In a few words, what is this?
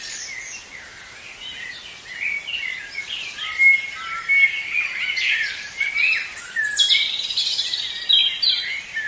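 bird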